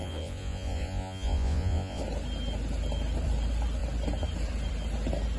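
A vehicle's reversing alarm beeping faintly: a steady series of short, high beeps over a steady low rumble.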